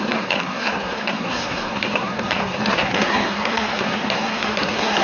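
Touring bicycle rolling downhill on asphalt: tyre noise with scattered light clicks and rattles from the bike, over a faint steady hum.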